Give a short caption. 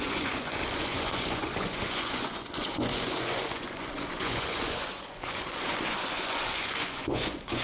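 Pink anti-static plastic bag crinkling and rustling as it is pulled off a rack-mount router.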